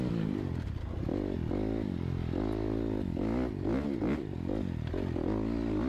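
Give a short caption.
Dirt bike engine revving up and down continually as the rider works the throttle over rough trail.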